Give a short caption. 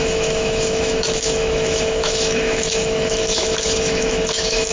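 Wooden spoon stirring oily, seasoned fusilli pasta in a glass bowl: faint, scattered scrapes and light taps of the spoon against the glass with soft squishing of the pasta. A faint steady hum lies underneath.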